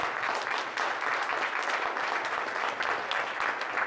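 Audience applauding, many hands clapping at once, starting abruptly and loud.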